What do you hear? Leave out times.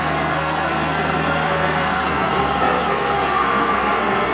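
Large Volvo wheel loader fitted with a log grapple, its diesel engine running steadily: a low engine hum under a constant rush of machine noise.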